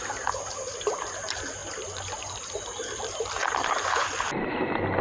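Shallow stream flowing, a steady wash of water with a few sharp clicks. About four and a half seconds in, the sound cuts suddenly to a duller, muffled background.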